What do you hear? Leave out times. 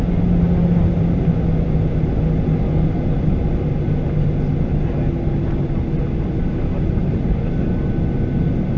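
Cabin noise of a Boeing 737-800 taxiing, heard from a seat over the wing: its CFM56-7B turbofan engines at low taxi power give a steady low rumble with a droning hum that wavers slightly in pitch.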